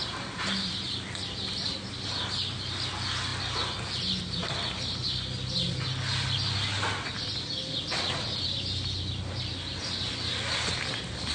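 Outdoor ambience: many birds chirping continuously over a steady low hum, with a few faint knocks.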